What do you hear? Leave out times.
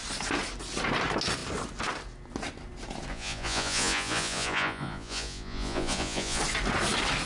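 Fingers rubbing, pressing and scraping modelling clay onto a wire sculpture armature: irregular strokes of scraping and rustling, some louder than others, with brief pauses between them.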